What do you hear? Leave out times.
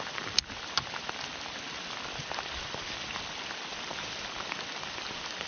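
Rain falling steadily on the river surface, a constant hiss of drops.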